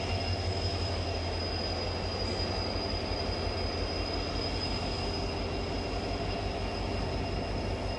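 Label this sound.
diesel locomotive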